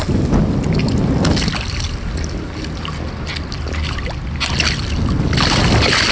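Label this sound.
wind and splashing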